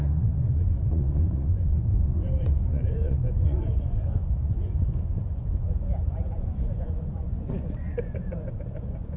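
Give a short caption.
Steady low rumble of wind on the microphone, with faint, distant voices of players and spectators and a few sharp clicks.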